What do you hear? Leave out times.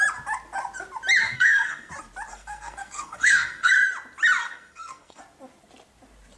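A litter of young puppies whining and squealing in many short, high, sliding cries.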